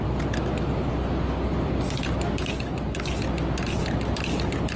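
Aerosol spray-paint cans hissing in short, quick bursts, mixed with clicks, growing busier a little over one and a half seconds in.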